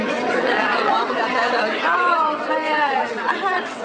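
Dinner-crowd chatter: many people talking at once in a busy dining room, with one voice standing out for a moment in the second half.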